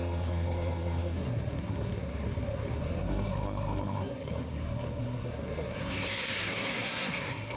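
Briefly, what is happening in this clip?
JCB 3DX backhoe loader's diesel engine running and revving as it works.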